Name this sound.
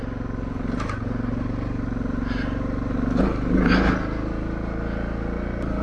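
motorcycle engine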